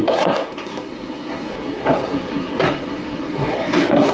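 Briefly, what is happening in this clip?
Drywall knife scraping and clacking against a mud pan and over the ceiling as joint compound is loaded and spread.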